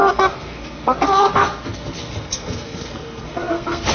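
Chickens clucking in three short bouts of calls: at the start, about a second in, and again just before the end.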